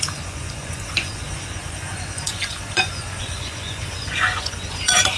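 Metal spoons clinking and scraping on plates during a meal: a few scattered light clinks, the loudest about five seconds in, over a faint low hum.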